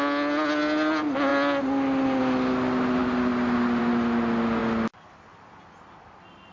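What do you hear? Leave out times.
Sport motorcycle engine accelerating hard up through the gears: the pitch climbs high, drops at each of three shifts.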